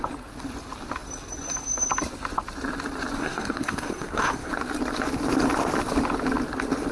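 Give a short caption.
Mountain bike riding over a grassy dirt trail, heard from a handlebar-mounted camera: tyre and drivetrain noise under a steady hum, with scattered clicks and rattles as the bike goes over bumps.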